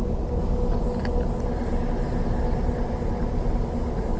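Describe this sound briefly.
Steady low rumble with a constant hum under it.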